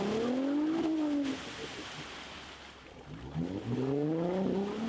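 Jeep Wrangler engine revved hard twice while the Jeep is bogged in a deep mud hole, trying to power through. The pitch climbs, peaks about a second in and drops away. It climbs again from about three and a half seconds in and is cut off at the end.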